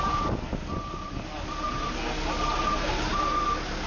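Ingersoll Rand road roller's backup alarm beeping steadily at one pitch, a little more than once a second, signalling that the roller is reversing. Under it, the roller's diesel engine is running.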